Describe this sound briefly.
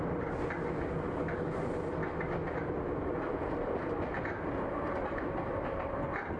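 Seibu 9000 series electric commuter train under way.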